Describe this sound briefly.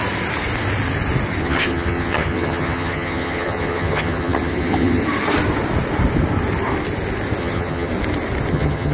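Meat sizzling on a charcoal kettle grill.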